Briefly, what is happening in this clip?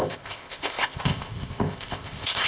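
Irregular creaks and knocks from a safari vehicle's roof as a cheetah walks across it and the roof shifts under its weight.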